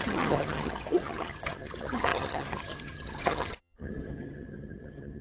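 River water lapping and gurgling in many short, irregular splashes. It cuts off abruptly about three and a half seconds in and gives way to a steadier low rushing noise with a faint thin whine.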